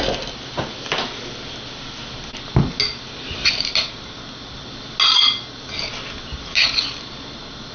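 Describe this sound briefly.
Metal spoons clinking and scraping against glass as a salad is stirred in a glass bowl and scooped into a stemmed glass cup: irregular sharp clinks, a few of them loud, with soft scrapes in between.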